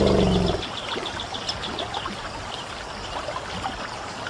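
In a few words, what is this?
hippopotamus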